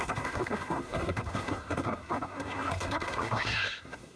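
Knocks and scuffs of footsteps and a red plastic sled being handled on a wooden deck, over a low rumble. Near the end comes a short wavering high squeak.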